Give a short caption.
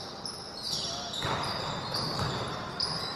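Basketball dribbling and bouncing on a hardwood gym floor, with many short, high sneaker squeaks and players' and coaches' voices calling out, echoing in a large hall.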